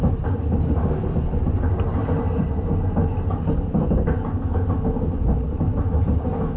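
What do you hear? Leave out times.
Roller coaster train being hauled up the lift hill: a steady low rumble and clanking from the chain lift, with many quick, irregular clicks from the anti-rollback ratchet under the cars.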